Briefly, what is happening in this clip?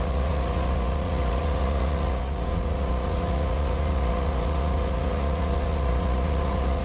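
Steady rainfall with a constant motor hum under it, holding several unchanging tones throughout.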